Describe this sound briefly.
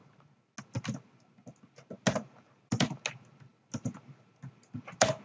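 Typing on a computer keyboard.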